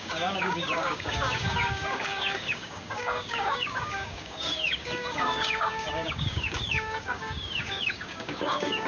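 Native chickens clucking and calling while being fed, many short high calls that slide down in pitch, repeated throughout.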